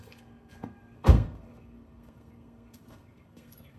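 A car door shut with one heavy thud about a second in, over a faint steady hum.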